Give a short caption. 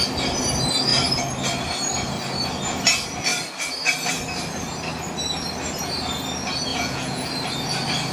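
BEML D155A crawler dozer's six-cylinder Cummins KT1150 diesel running steadily under load as the dozer crawls and pushes through the pile, with high metallic squeaks and clanking from its steel tracks.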